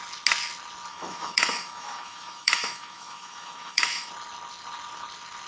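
Computer mouse button clicked four times, about a second apart, each a short sharp click. A faint steady high hum runs underneath.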